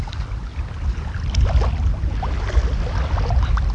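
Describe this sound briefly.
Wind rumbling on the microphone, with scattered light splashes of feet wading through shallow seawater.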